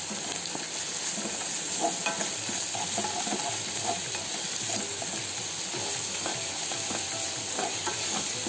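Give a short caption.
Chopped onions frying in hot oil in a stainless steel pot, sizzling steadily while a slotted spatula stirs and scrapes through them as ginger-garlic paste is mixed in.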